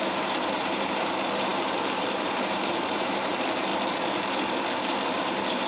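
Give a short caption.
Scattered light clicks and taps of small pieces being handled.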